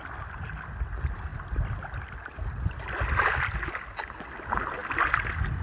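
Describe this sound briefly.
Kayak paddle strokes in calm sea water: the blade dips and splashes, with drips and light gurgling.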